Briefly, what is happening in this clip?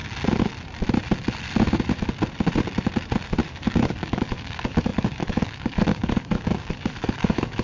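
Kerala temple fireworks (vedikettu) going off in a dense, unbroken barrage.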